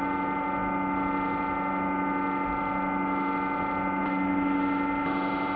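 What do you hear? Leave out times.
Steady electrical hum made of several steady tones.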